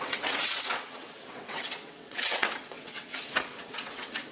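Paper rustling and crinkling in irregular bursts as a greeting-card envelope is torn open and the card pulled out, with tissue-paper gift wrap handled in a gift bag. A few sharp ticks of paper and card handling.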